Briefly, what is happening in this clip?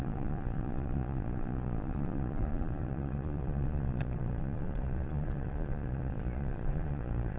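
Steady road and engine noise inside a moving car's cabin.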